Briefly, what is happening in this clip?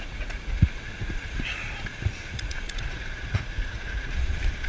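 Mountain bike rolling fast over a dusty dirt singletrack: tyre rumble on the dirt with knocks and rattles from the bike over bumps, a few harder jolts, and wind on the microphone, under a steady high buzz.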